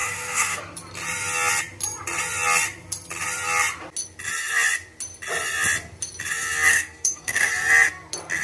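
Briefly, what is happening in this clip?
Cast metal brake shoes pressed again and again against a spinning polishing wheel driven by an electric motor.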